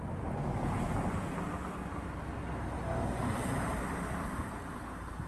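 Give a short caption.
A motor vehicle passing close by.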